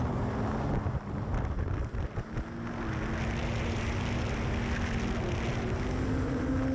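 Snowmobile engine running steadily while towing a skier, its pitch rising somewhat over the middle and dropping near the end. Heavy wind buffets the microphone throughout.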